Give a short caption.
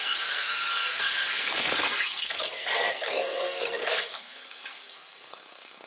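Fast-forwarded location sound of someone walking through a hotel lobby and corridors: a rushing, raised-pitch noise with a few steady high tones.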